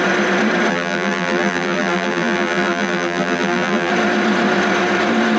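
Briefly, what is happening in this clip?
A brush flicking aluminium chips off a milling cutter, a series of short scratchy strokes.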